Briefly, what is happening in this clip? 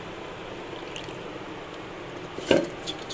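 Wet mint leaves and green chillies being handled and pushed from a steel bowl into a stainless-steel mixer-grinder jar: dripping, squishing and light clinks of steel.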